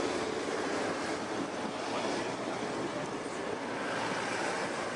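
River floodwater rushing and swirling against a stone wall, a steady noisy rush, mixed with wind on the microphone.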